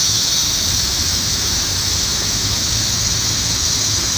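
Steady, high-pitched hiss of a rainforest insect chorus, with the low rush of a nearby waterfall underneath.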